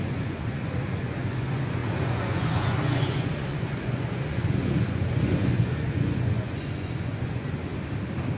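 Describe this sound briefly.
Steady low rumble of road traffic.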